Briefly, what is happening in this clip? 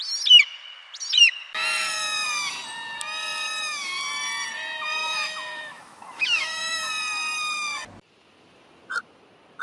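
A run of different bird calls. It opens with two loud, drawn-out peacock calls.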